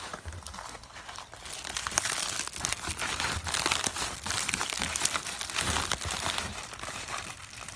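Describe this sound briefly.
Mailing package's plastic wrapping being crinkled and torn by hand as it is wrestled open.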